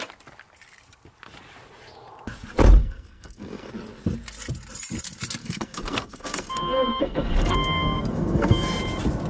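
Car door opening, then slamming shut with a heavy thud heard from inside the cabin, followed by keys jangling and rattling. From about six and a half seconds in, the car's warning chime beeps about once a second over a low hum.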